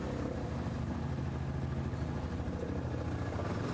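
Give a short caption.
Yamaha Rhino side-by-side utility vehicle's engine running steadily while driving along a dirt trail.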